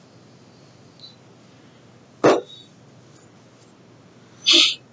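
One sharp click about halfway through, with a brief ring after it, as small makeup items are handled, then a short puff of breath near the end.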